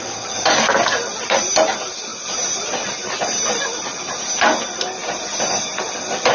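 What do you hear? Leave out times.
Mutton curry sizzling in an aluminium kadai while a steel spoon stirs it, with scattered clinks and scrapes of the spoon against the pan.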